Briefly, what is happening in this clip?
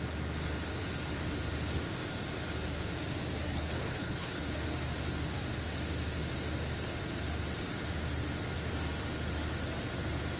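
A stopped passenger train's diesel engine runs steadily at the platform with a low pulsing hum.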